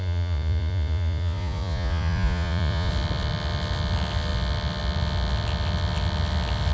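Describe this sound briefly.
Testo 320 combustion analyzer's sampling pump buzzing steadily while it draws flue gas, over the low rumble of a gas water heater's burner firing.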